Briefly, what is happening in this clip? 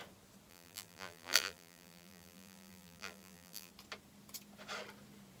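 Scissors snipping into cloth to cut holes: scattered quiet clicks and snips.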